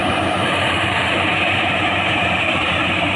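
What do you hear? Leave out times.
Crown CCH 106 rice combine harvester running steadily under load as it cuts and threshes a paddy.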